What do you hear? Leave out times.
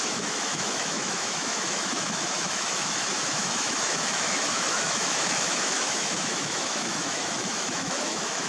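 Ocean surf breaking and washing onto the beach: a steady rush of noise.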